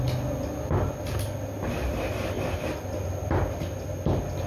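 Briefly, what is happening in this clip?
Irregular sharp knocks and taps, about a dozen, scattered over a steady low hum.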